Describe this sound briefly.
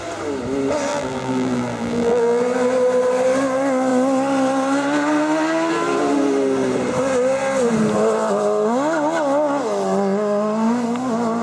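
Competition cars on a hillclimb slalom, one after another, engines revving hard. Their pitch climbs and drops in steps as they change gear and lift for the cone chicane.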